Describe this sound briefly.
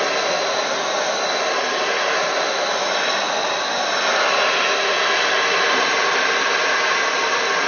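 A few sharp metallic knocks.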